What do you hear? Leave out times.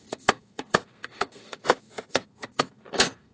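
Small neodymium magnet balls being handled: many sharp clicks as they snap together, with rustling and scraping stretches as rows of them are pressed and slid across foam board.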